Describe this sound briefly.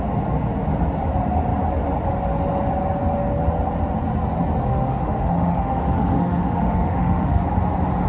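Keisei 3100-series electric train running at speed, heard from inside the leading car: steady wheel-on-rail running noise with a faint high whine that rises slowly in pitch, typical of traction motors as the train gains speed.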